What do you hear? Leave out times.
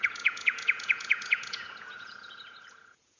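Woodland ambience of assorted bird calls and chirps over a steady high-pitched whine.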